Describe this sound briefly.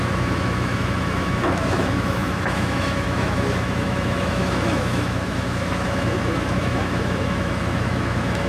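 A fire engine standing by at a burning car.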